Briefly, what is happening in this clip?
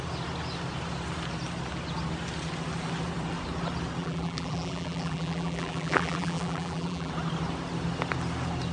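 Steady low mechanical hum, like a distant engine.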